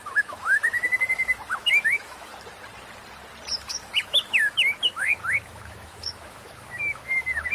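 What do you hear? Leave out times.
White-rumped shama singing: a long run of varied whistled phrases that slide up and down, broken by short pauses, with a few harsher buzzy notes mixed in.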